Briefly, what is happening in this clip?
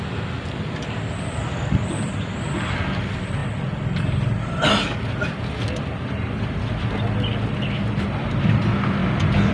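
Steady low rumble of vehicle traffic and engines.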